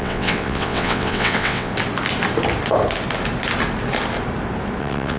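A plastic snack packet crinkling and crisp potato sticks crunching as they are bitten and chewed: an irregular run of sharp crackles and clicks.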